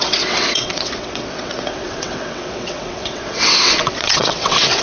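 Handling noise: scattered light clicks and knocks, with a short rustle about three and a half seconds in followed by a sharp click.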